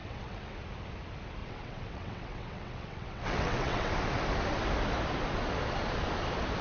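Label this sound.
rushing water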